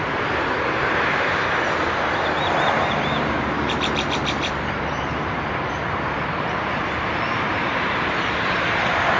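Hitachi suburban electric train approaching in the distance, a faint steady rumble that swells a little near the end. Birds call over it: a short run of chirps about three seconds in, then a quick rattling trill about a second later.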